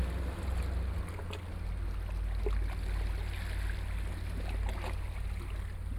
瑞芳區鼻頭里, New Taipei City - sound of the waves
Small village, Sound of the waves, Traffic Sound
New Taipei City, Taiwan, 29 July 2014, ~20:00